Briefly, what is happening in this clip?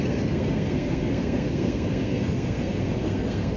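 Freight cars of a long mixed freight train rolling past, their wheels making a loud, steady rumble on the rails.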